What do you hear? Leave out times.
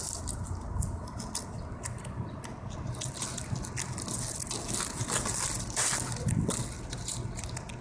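Grey squirrel gnawing and chewing food held in its paws, close up: irregular crisp clicks and crunches.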